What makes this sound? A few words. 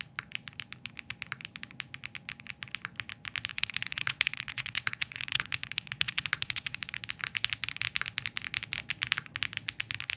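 mechanical keyboard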